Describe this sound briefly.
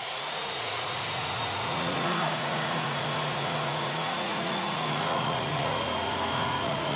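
Corded jigsaw cutting across an old reclaimed wooden board on an aggressive cutting setting, starting suddenly and running steadily under load with a high motor whine.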